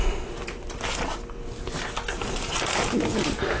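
A plastic vacuum-sealer bag rustling and crinkling faintly as it is handled and opened, a little louder near the end.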